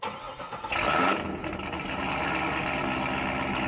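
A car engine starting, with a brief rise in revs about half a second in, then idling steadily.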